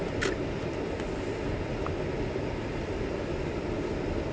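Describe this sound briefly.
Inside a car driving in snow.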